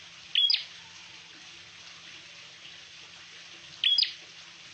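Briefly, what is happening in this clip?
Tailorbird (prenjak) calling.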